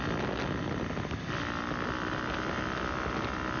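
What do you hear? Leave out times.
Dirt bike engine revving hard on the move, its pitch climbing and dropping again and again, with a few brief dips in between.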